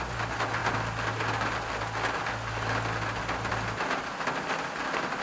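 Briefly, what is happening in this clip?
Steady rain pattering on a car's windshield and roof, heard from inside the car, with many small individual drop ticks.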